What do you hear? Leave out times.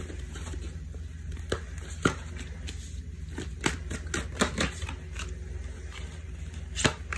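Tarot cards being handled and dealt one by one onto a cloth: irregular clusters of short clicks and flicks from the card edges, over a faint steady low hum.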